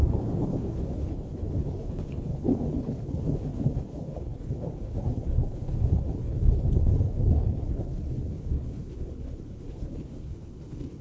Distant Thunder
Distant rumbling thunder with no rain or other ambient sound.
distant-thunder, far-off-thunder, rumbling-thunder